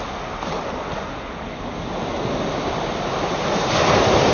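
Wind buffeting the microphone over small waves washing on the shore, growing louder near the end.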